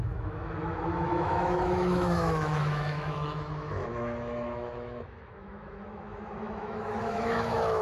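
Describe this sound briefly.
Sports and race car engines revving hard and accelerating away, one car after another, each with a sharply rising pitch.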